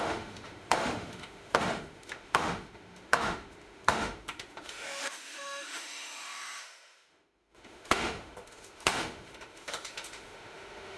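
Hammer blows knocking on a stapled wooden wall stud and its framing, sharp knocks about one a second. A little past halfway comes a short steady whine from a cordless power tool, then a few more knocks.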